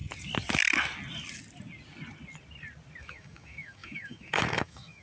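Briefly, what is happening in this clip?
Small birds chirping repeatedly in the background.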